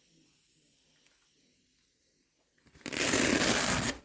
Sound effects > Objects / House appliances
OBJMed-Samsung Galaxy Smartphone, CU Blood Pressure Cuff, Air Pumps, Release, Velcro Rip At End Nicholas Judy TDC
A blood pressure cuff air pumping and releases, then velcro rip at end. Recorded at Cold Harbor Family Medicine.
velcro, end, Phone-recording